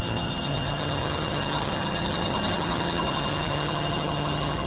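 A 5-ton army truck's engine heard from inside the cab, rising in pitch over the first couple of seconds as the truck pulls away in gear, then holding steady. A thin, steady high-pitched whine sits over it.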